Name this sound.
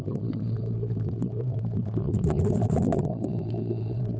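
scuba bubbles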